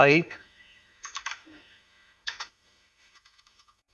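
Computer keyboard typing: several short runs of keystrokes with pauses between them.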